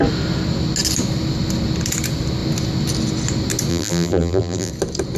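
Scattered light metallic clicks and taps from handling an American Lock 5200 padlock and fitting a flathead screwdriver into the screw hole in the lock body, the loudest pair a little before the end.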